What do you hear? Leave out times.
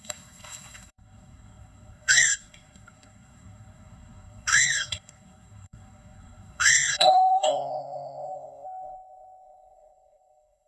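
Water splashing briefly.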